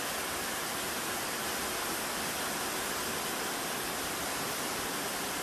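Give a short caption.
Heavy downpour of rain, a loud, steady rushing hiss with no let-up, as water pours onto the garden and streams off the edge of a sheet-metal patio roof.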